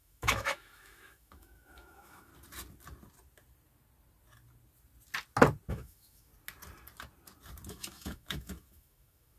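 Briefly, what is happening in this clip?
Handling noise from potting on seedlings: soft scraping and rustling of compost, with sharp clicks and taps of plastic as a small plastic tool, a plastic module tray and plastic pots are worked and moved.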